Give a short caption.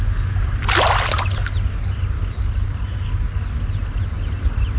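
Outdoor pondside ambience: a steady low rumble of wind on the microphone, with birds chirping faintly throughout and a few brief louder noises, the last just before the rod is struck.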